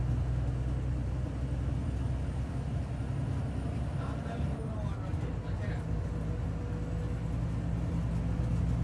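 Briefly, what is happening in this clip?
Steady low engine drone and road noise of a moving TNSTC diesel bus, heard from inside the passenger cabin.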